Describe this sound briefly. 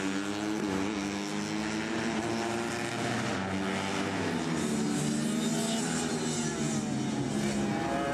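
Two-stroke 125 cc underbone race motorcycles lapping a circuit.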